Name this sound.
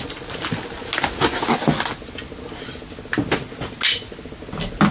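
box cutter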